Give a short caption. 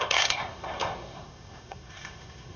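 Ratcheting wrench clicking in three short bursts of back-strokes as a bolt on a steel sawmill track is tightened.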